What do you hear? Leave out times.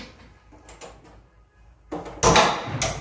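Knocks and bumps of a door being opened.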